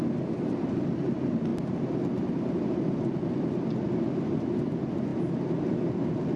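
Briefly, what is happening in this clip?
Steady cabin noise of a Boeing 737-800 in cruise, heard from a window seat over the wing: an even, low rush of airflow blended with the drone of its CFM56-7B turbofans.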